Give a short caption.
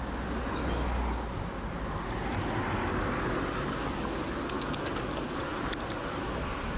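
Road traffic passing close by over a steady rush of wind and road noise from a moving bicycle.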